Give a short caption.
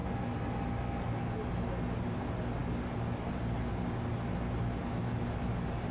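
Steady low machine hum with a faint high whine running through it.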